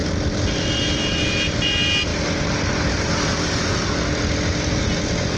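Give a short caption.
Motorcycle engine running steadily at cruising speed, heard from the bike itself under heavy wind and road noise.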